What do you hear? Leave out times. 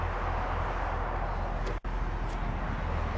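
Car doors and interior trim being handled in a convertible: scattered knocks and clicks.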